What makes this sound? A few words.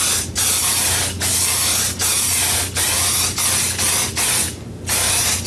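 spray can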